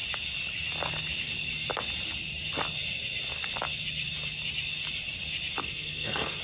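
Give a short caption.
Night insect chorus, a steady high-pitched buzz of crickets. Over it come footsteps on leaf litter and fallen sticks, with a few sharp cracks.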